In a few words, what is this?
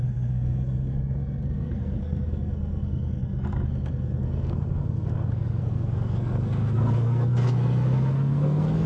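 airboat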